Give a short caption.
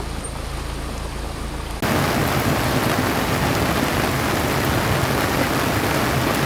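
Heavy rain and muddy floodwater rushing down a road, a loud, even rush of water.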